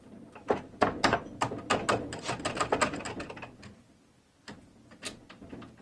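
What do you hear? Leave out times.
Small metal clicks and rattles of gear-shift parts being fitted by hand to an Argo 8x8's aluminium gearbox casing.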